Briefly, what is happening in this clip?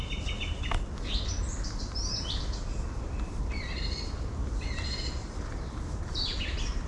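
Several songbirds singing and calling, short high chirps and trills one after another, over a steady low rumble.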